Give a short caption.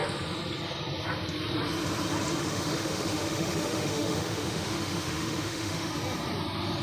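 Food deep-frying in a large wok (kadhai) of hot oil: a loud, steady sizzle from the vigorously bubbling oil, with a few light clicks.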